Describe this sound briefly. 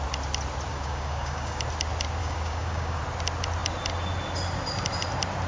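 Outdoor woodland ambience.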